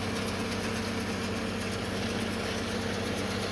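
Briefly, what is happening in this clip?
John Deere tractor's diesel engine running steadily under load, driving a PTO baler as it picks up a windrow of canary grass.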